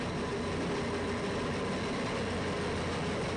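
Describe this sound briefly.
Rail vehicle travelling along the track: a loud, steady engine drone mixed with running noise, unchanging throughout.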